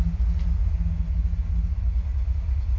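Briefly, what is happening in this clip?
A 1951 Chevrolet 3100 pickup's engine idling steadily, a low, even rumble.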